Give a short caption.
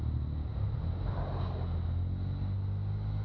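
Go-kart engine heard from a camera mounted on the kart, revving up along the straights and dropping back into the corners, again and again through the laps, with a thin steady high tone running underneath.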